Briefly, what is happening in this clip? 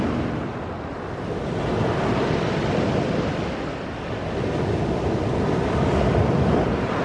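Sea waves breaking and washing up a pebble beach.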